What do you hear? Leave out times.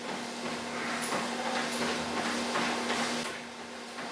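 Spirit treadmill running with a steady motor hum and belt whir, while a Bernese Mountain Dog puppy's paws knock irregularly on the moving belt.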